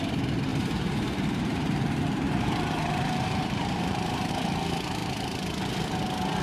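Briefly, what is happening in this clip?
Go-kart engines running on a track, a steady small-engine drone whose pitch wavers up and down as the karts speed up, slow and pass.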